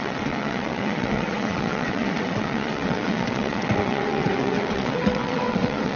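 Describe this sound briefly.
Miniature-railway train hauled by a model Class 31 diesel locomotive running along the track.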